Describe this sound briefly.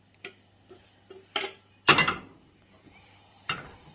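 A non-stick frying pan knocks and clatters against the metal grate of a gas hob as it is lifted, tilted to swirl thin batter, and set back down. The knocks come in a scattered run.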